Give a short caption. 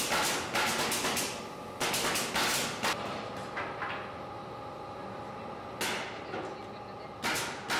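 Pneumatic nail gun firing into a wooden sofa frame.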